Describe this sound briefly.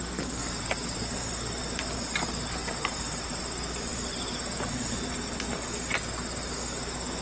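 Steady, high-pitched chorus of insects, with a few faint clicks scattered through it.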